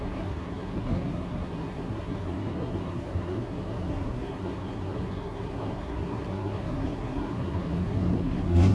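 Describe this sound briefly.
Tram riding on its rails, heard from on board: a steady electric hum that slowly grows louder.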